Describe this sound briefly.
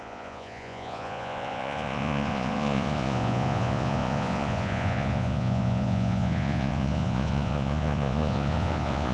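UAZ off-roader's engine running.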